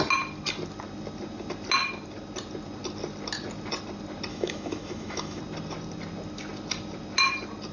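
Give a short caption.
Metal fork clinking against a glass bowl of noodle soup while stirring and lifting noodles.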